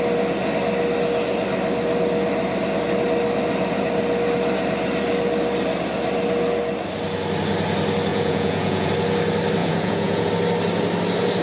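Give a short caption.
Long Island Rail Road equipment train of bilevel coaches after an emergency brake application, with a steady ringing tone throughout.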